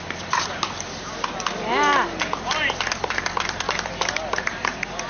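Pickleball rally: a few sharp pops of paddles striking the plastic ball, then one loud shout a little over one and a half seconds in as the point ends, followed by a quick patter of scattered clapping.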